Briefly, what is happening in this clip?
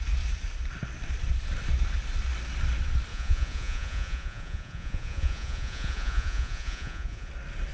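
Wind rushing over a head-mounted camera's microphone while skiing downhill, with the hiss and scrape of skis on packed snow swelling and fading through the turns.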